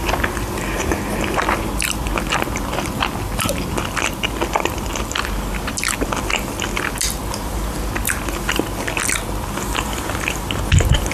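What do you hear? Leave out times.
Close-up eating sounds of a person chewing a baked mussel: small irregular mouth clicks and bites.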